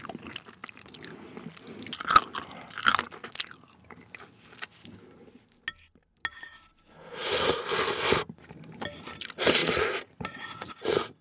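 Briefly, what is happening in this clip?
Close-up wet chewing and crunching of soy-sauce-marinated raw crab (ganjang-gejang) and rice, with sucking of crab meat out of the shell.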